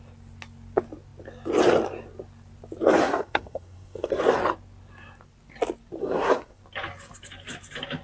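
Hands scrabbling through loose, damp compost, in about five short crunchy scrapes and rustles roughly a second apart, with a few light clicks between them.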